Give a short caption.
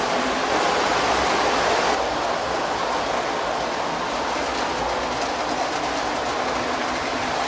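Postwar Lionel O-gauge trains running close past on three-rail tinplate track: a steady rumbling whir of electric motors and metal wheels.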